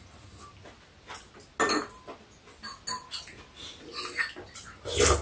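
People eating at a table: chewing and slurping mouth sounds with spoons and chopsticks clicking against bowls, in short irregular bursts, the loudest about one and a half seconds in and again near the end.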